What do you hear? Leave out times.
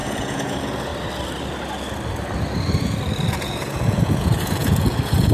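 Radio-controlled model car driving over concrete.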